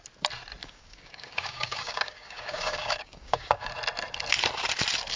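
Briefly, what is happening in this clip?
Leaves and ferns rustling and dry twigs crackling and snapping as a person pushes and scrambles down a steep bush track through scrub, with footfalls on dry ground.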